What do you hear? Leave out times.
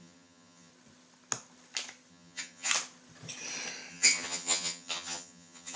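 Plastic miniatures and their plastic bag packaging being handled: scattered light clicks and taps.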